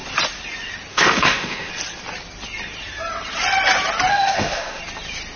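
Logs knocking together twice in quick succession about a second in as they are shifted on a woodpile. A rooster crows faintly from about halfway through.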